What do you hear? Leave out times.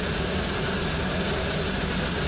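Chicken wings and diced bell peppers sizzling in a stainless steel wok while a metal spatula stirs and scrapes.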